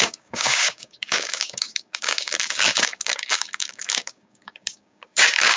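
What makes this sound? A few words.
card pack wrapper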